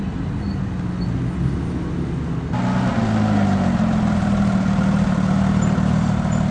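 Sports cars rolling slowly past at low revs: a BMW E46 M3's straight-six, then, after a cut about three seconds in, a Porsche 997 GT3's flat-six running steadily and a little louder.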